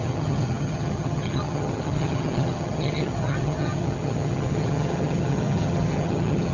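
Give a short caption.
Volvo B9TL double-decker bus under way, heard from inside the passenger cabin.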